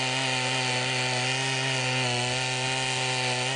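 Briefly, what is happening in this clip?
Small petrol engine of a CY50 mini rotary tiller running steadily under load as its tines break up hard, uncultivated field soil.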